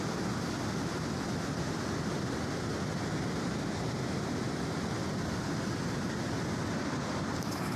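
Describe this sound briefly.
Waterfall rushing steadily, an even noise with no breaks or changes.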